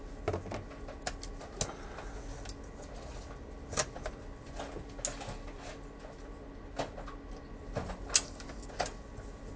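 Irregular sharp clicks and knocks of an LCD monitor's sheet-metal chassis and small parts being handled and fitted during reassembly, about a dozen in all, the loudest near the end, over a steady hum.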